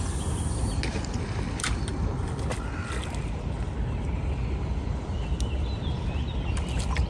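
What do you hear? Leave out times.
A baiting-rod cast: the whoosh of the rod.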